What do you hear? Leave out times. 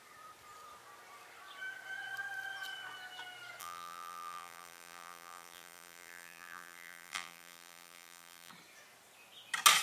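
Songbirds chirping, with sharp knocks and handling noise from a plucked rooster being cut up with a knife on a tray.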